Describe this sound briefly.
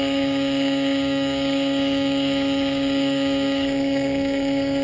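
Onboard sound of a radio-controlled model plane's motor and propeller.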